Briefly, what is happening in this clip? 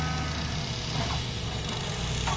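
Heavy diesel tipper truck's engine running steadily while the truck tips its load.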